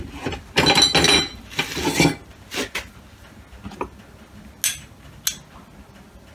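A cut piece of round steel bar and a metal square being handled on the bandsaw vise and bench: a cluster of metal clinks with a short ring about a second in, another clatter around two seconds, then two sharp clicks near the five-second mark.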